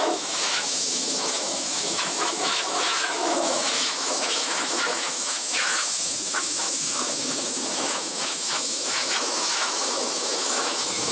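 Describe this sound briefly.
Compressed-air blow gun hissing steadily as it blows dust off a sanded, primed car body before painting.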